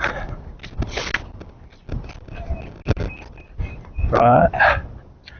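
Mostly quiet outdoor sound with a few faint clicks and short high chirps; about four seconds in, a man's distant voice says a short word or two, the loudest sound here.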